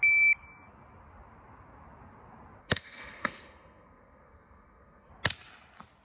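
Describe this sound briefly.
A shot timer's start beep.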